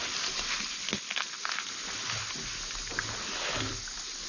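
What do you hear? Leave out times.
Footsteps crunching through dry leaf litter and brush.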